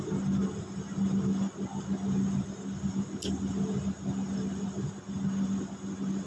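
Steady low background rumble under a constant low hum, with one sharp click about three seconds in.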